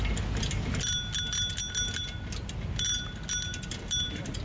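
Bicycle bell rung in two quick runs of about six rings each, about a second in and again about three seconds in, warning pedestrians on the path ahead. Low wind and road rumble run underneath.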